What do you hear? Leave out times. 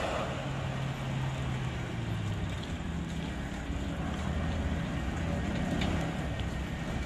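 Electric drive motors of a homemade four-wheel remote-control mower chassis humming as it drives along a concrete path.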